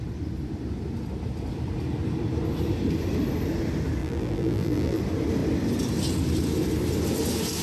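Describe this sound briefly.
Diesel special express passenger train of the State Railway of Thailand passing close by at a level crossing.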